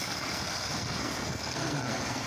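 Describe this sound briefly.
Automated side-loader garbage truck running, its engine and hydraulics working as the mechanical side arm lifts a trash cart up to dump it into the hopper.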